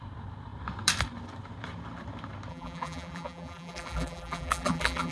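Wooden popsicle stick stirring slime mixture in a plastic tub, giving faint irregular clicks and taps against the plastic. One sharper click comes about half a second in, and the clicking grows quicker near the end.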